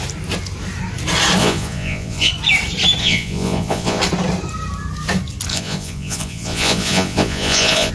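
Birds chirping on and off, with a few short clicks and scrapes from a knife scoring raw chicken drumsticks.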